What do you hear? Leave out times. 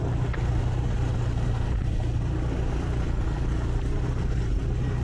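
Quad (ATV) engine running steadily while riding along a sandy dirt track.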